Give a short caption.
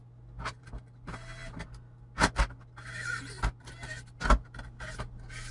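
Metal-on-metal clinks and scraping as a perforated sheet-metal drive cover is handled and set into place over the drive bay on a computer's steel chassis, with a few sharp clicks.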